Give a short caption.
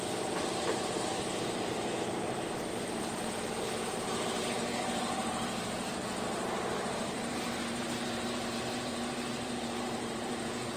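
Land Rover engine idling steadily.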